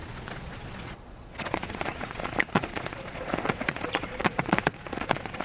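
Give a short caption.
Steady rain falling on a plastic tarp shelter, many separate drop hits on the taut sheet.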